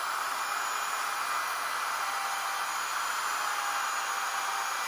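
Handheld router with a roundover bit cutting along the edge of a hickory axe-handle blank: a steady rushing whir with a faint high whine, holding even throughout.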